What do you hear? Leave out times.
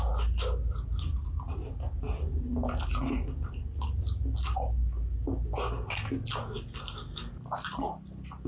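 Close-miked eating sounds of someone chewing kottu, a dish of chopped roti and vegetables, taken by hand.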